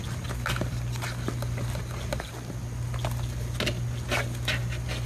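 Small kittens scampering and batting a toy on a paper absorbent pad: scattered soft taps and scuffs of paws and claws over a low steady hum.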